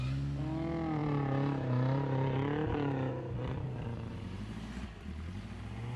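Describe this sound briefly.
Off-road 4x4's engine running under load.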